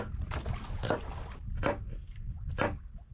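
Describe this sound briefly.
Knife chopping on a wooden cutting board: about eleven sharp, irregular strikes, over a steady low rumble.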